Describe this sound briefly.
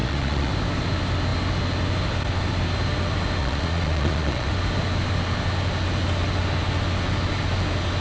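Steady loud drone of mechanical-room machinery, large ventilation fans and boiler plant, with a strong low hum.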